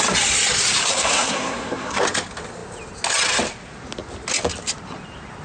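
Handling noise while eggs are gathered from wood-shaving bedding: rustling for the first couple of seconds, then a few separate sharp clicks and knocks as the eggs and a plastic egg carton are handled.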